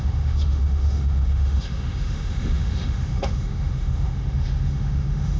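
Heavy diesel dump truck engine running with a deep, steady rumble that eases somewhat about one and a half seconds in, while the truck tips its load and lowers its bed. A few short high chirps sound over it.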